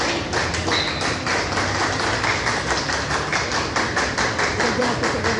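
Spectators clapping in a fast, even rhythm of about four claps a second, over faint crowd voices.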